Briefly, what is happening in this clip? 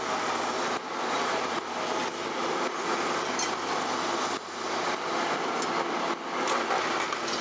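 Liebherr 954 demolition excavator running under load, its diesel engine and hydraulics holding a steady drone that shifts pitch as the arm works. Its grapple tears at the building's steel and debris, with repeated clanks, knocks and metal scraping.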